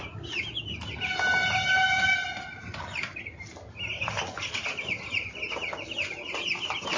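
A flock of 14-day-old chicks peeping, a rapid run of high cheeps, easing off for a moment about halfway through. About a second in, a bird gives one steadier call lasting about a second.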